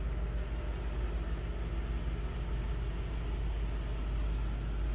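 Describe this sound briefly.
Large Hyster forklift's engine running steadily as the truck drives slowly with a heavy CNC lathe on its forks.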